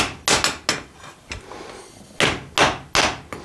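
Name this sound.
hammer on anvil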